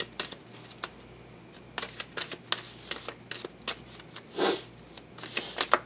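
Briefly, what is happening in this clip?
A deck of tarot cards shuffled overhand by hand: an irregular run of soft clicks and snaps as packets of cards slide off and drop onto the deck.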